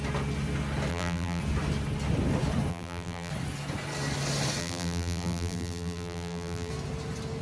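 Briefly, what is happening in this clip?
Volvo EC700CL demolition excavator's 16.1-litre diesel engine running steadily under load, with a steady hydraulic whine.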